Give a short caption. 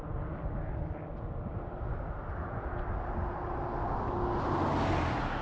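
Wind and road noise from riding a bicycle along a highway, with motor vehicles going by.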